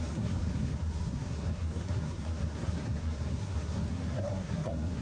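Heavy rain falling on a car's roof and windscreen, heard from inside the cabin, over a steady low road rumble from the car driving on the wet road.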